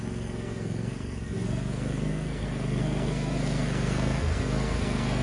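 John Deere LT180 lawn tractor engine running steadily under way, cutting in abruptly just after the start and growing gradually louder.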